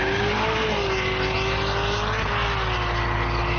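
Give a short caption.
Two drag race cars held at high revs on the starting line.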